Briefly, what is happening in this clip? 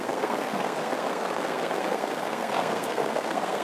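Heavy tropical rain falling steadily, an even hiss of rain on the ground and surrounding surfaces.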